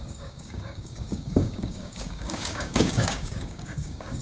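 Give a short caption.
A Golden Retriever and an Australian Shepherd playing tug-of-war with a rope toy: scattered knocks and a clatter of claws and paws scrabbling on a hardwood floor, mixed with dog play noises.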